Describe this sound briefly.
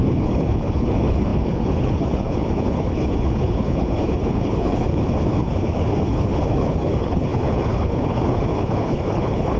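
Car engine and road noise heard from inside the cabin while the car is driven at speed on a circuit: a loud, steady rumble.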